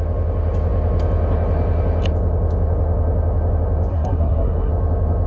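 Diesel locomotive running as it approaches, a steady low engine rumble that grows slightly louder, with a few faint high clicks.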